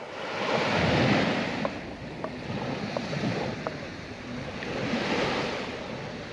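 Small waves breaking gently and washing up a sandy shore. The surf swells and fades every couple of seconds.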